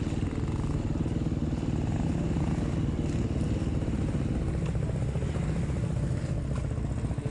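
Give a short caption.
Enduro dirt bike engine revving up and down as it is ridden over a rocky trail, heard up close from the rider's position.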